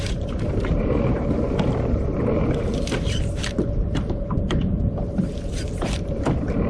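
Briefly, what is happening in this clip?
Steady low rumble of wind and water around a fishing kayak, with a faint steady hum and many scattered sharp clicks and knocks from the boat and fishing gear.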